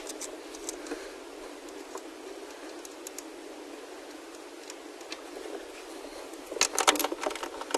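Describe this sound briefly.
Socket ratchet clicking rapidly as 10 mm bolts are spun out.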